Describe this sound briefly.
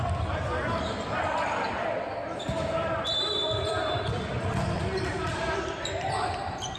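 Indoor volleyball rallies in an echoing gym: players shout and call to each other, the ball is struck with sharp smacks, and sneakers give short high squeaks on the hardwood court.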